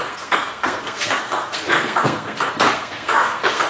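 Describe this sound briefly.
Table tennis rally.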